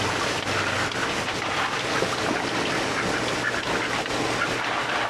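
Garden hose spraying water onto muddy ground, a steady hiss and patter.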